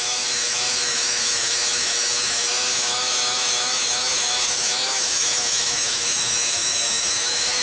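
Metabo cordless angle grinder with a 36-grit flap disc grinding the steel edge of an anvil: a steady motor whine with the hiss of the abrasive on steel.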